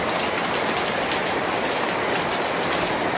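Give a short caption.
Soft, steady rain falling, an even hiss with a few faint drop ticks scattered through it.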